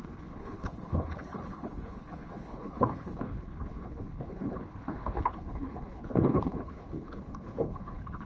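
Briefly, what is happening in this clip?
Low wind rumble on the microphone and water around a small boat at sea.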